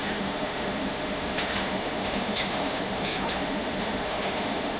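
Blue-crowned conure's claws and beak clinking on metal wire cage bars as it climbs: a few scattered light clicks, the sharpest near the end.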